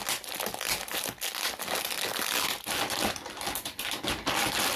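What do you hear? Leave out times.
Plastic courier bag and plastic wrapping crinkling and rustling on and off as they are handled and pulled open by hand.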